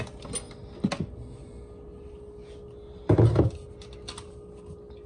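Plastic blender pitcher and its lid being handled on a countertop: a few light knocks and clicks, with one heavier thunk about three seconds in, over a steady low hum.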